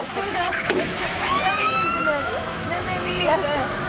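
Riders laughing and exclaiming aboard a flying roller coaster, over the running noise of the ride, with a sharp knock about a second in and a drawn-out rising tone just after.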